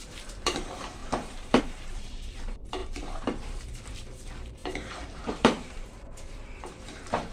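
Metal spoon stirring rice into a chicken mixture in a pressure cooker. It scrapes and knocks against the pot's metal sides in irregular clinks over a soft rustle of the wet rice.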